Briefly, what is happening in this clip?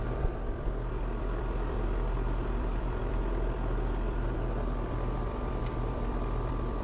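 Heat pump outdoor unit running in heat mode, compressor and condenser fan giving a steady hum with several steady tones.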